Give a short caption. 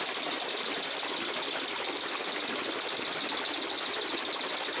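Walang kecek katydid stridulating: a continuous, rapid, buzzing chirr.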